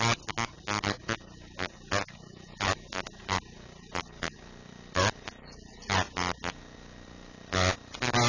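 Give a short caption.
A person's voice talking in short bursts over a steady mains hum and hiss.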